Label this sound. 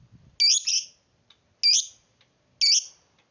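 lovebird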